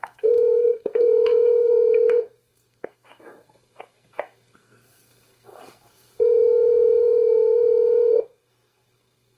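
Telephone ringback tone heard over the phone line: two rings, each about two seconds long, about four seconds apart. The line is ringing at the far end and has not yet been answered. Faint clicks fall between the rings.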